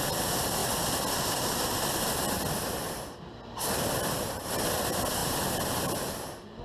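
Hot air balloon's propane burner firing in two long blasts: a loud, steady rush that stops for about half a second around three and a half seconds in, then starts again and cuts off just before the end.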